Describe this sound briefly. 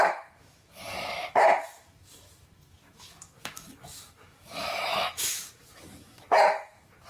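A dog barking repeatedly: about four loud, sharp barks, irregularly spaced, with softer, rougher barks between them.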